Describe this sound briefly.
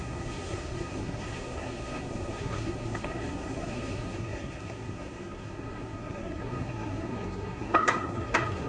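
Onion and spice masala frying in a nonstick pan with a steady hiss and rumble, a spatula knocking against the pan a few times.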